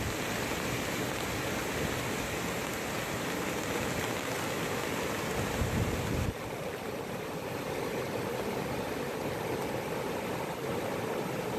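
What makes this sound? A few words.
water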